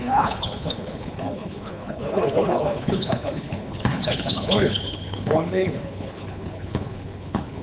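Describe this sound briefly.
A basketball bouncing on an outdoor hard court during a pickup game, with short sharp knocks scattered throughout.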